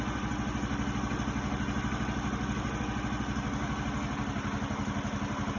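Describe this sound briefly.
Kohler single-cylinder engine on a Woodland Mills HM130Max sawmill idling steadily while it warms up after a cold start.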